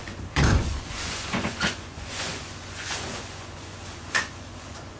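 Quilted nylon puffer jacket rustling as it is pulled off and hung up, with a dull thump about half a second in and a few light clicks.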